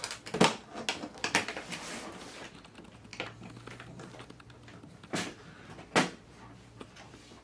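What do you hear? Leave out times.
Aluminium hard-shell equipment case being shut and handled: a run of irregular sharp clicks and knocks from its lid and metal latches.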